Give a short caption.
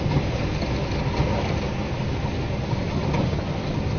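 Mercedes-Benz Unimog's diesel engine running steadily while under way, heard from inside the cab.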